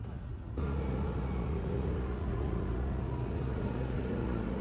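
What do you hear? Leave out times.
CF Moto 850XC ATV's V-twin engine running under way, heard from on the machine, its pitch rising and falling as the rider speeds up and eases off.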